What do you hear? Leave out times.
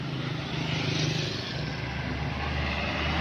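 Road traffic passing close by.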